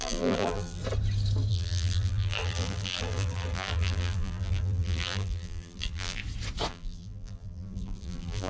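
Metal snake tongs knocking and scraping against the frame and tank of a portable air compressor: a string of irregular clinks and scrapes.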